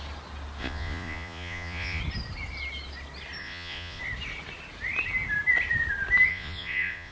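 A garden songbird singing a run of short chirping and warbling notes, over a low background rumble, with a few faint clicks as camping gear is lifted out of a pouch.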